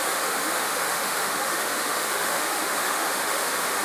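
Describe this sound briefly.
A shallow rocky creek rushing and splashing over stones in whitewater riffles, a steady, even rush of water.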